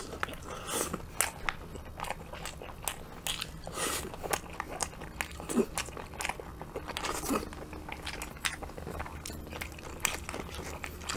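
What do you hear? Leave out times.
Close-miked eating sounds: crunchy bites and chewing of crispy karaage fried chicken, later mouthfuls of rice and beef from a curry bento.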